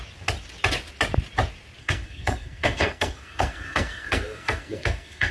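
Rapid, uneven series of sharp chopping knocks, about three to four a second.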